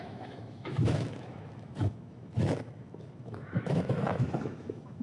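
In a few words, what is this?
knocks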